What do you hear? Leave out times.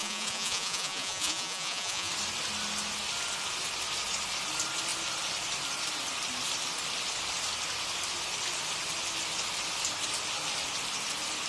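Steady rain, an even hiss of falling drops, with faint short low tones scattered underneath.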